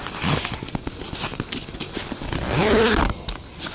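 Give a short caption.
Rustling and clicking as a handheld phone is moved around.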